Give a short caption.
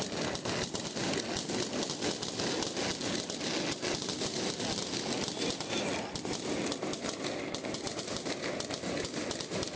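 Fireworks display.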